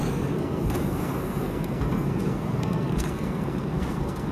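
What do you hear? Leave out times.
Cabin noise in an Airbus A319 taxiing just after landing: a steady low rumble of the jet engines at low power and the wheels rolling on the taxiway, with a few soft bumps.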